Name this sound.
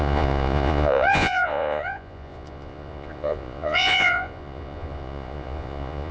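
cat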